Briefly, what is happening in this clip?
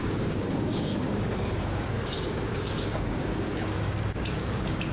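California quail feeding close by: scattered short, high clicks and notes.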